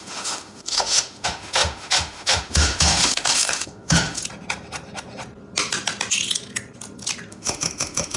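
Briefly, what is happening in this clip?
A chef's knife chopping vegetables on a wooden cutting board.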